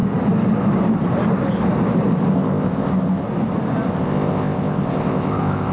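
Passenger train running at speed, a steady low rumbling noise heard from inside the carriage.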